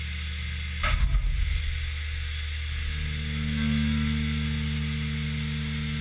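Haas VF-3SS CNC vertical mill cutting aluminium under flood coolant: a steady machine and spindle hum with several low tones under the hiss of coolant spray. A brief, louder burst of noise comes a little over half a second in.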